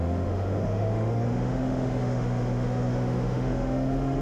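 Cirrus SR22's six-cylinder Continental engine and propeller going up to full takeoff power, heard inside the cabin: the pitch climbs over the first second or so, then holds steady as the plane accelerates down the runway.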